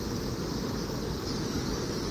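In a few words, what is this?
stream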